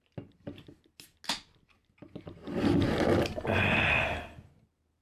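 A beer can and a drinking glass being handled: a few small clicks and two sharp taps, then about two seconds of noisy handling in two short stretches.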